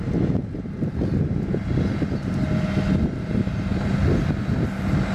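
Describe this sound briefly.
Tracked excavator's diesel engine running loudly and steadily as the machine creeps forward on its tracks, with a constant low hum.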